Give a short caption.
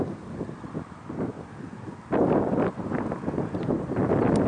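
Wind gusting across the microphone.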